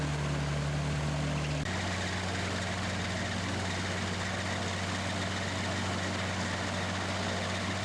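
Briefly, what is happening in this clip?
Magni Gyro M21 Aurora gyroplane's Rotax 914 Turbo engine and pusher propeller running steadily on the ground.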